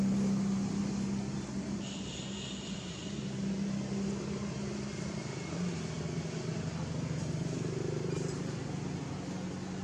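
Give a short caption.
A motor vehicle's engine running.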